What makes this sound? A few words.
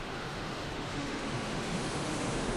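water ambience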